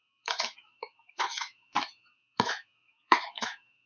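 A man coughing and clearing his throat, about seven short bursts in a row, while eating spicy noodles.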